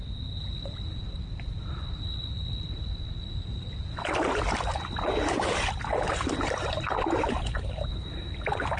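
Shallow water splashing and sloshing irregularly, as someone wades among mangrove roots, starting about halfway in. Before that there is only a low steady hiss with a faint high steady tone.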